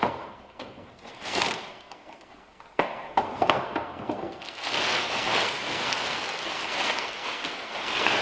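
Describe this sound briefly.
Cardboard packaging being pulled apart and plastic wrapping rustling and crinkling as a gas grill is unpacked.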